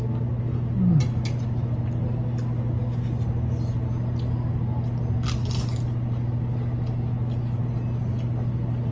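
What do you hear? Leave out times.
Crunching and chewing as a crisp papad is bitten into.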